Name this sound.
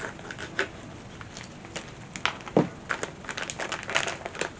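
plastic bag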